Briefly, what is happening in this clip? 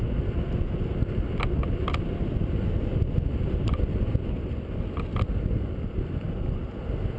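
Bicycle riding over pavement, heard from a bike-mounted camera: steady wind buffeting on the microphone and tyre rumble, with scattered clicks and rattles from bumps and cracks.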